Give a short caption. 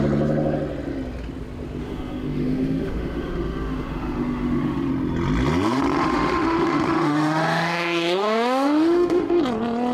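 Straight-piped, tuned 2017 Nissan GT-R R35's twin-turbo 3.8-litre V6 revving up and down at a standstill.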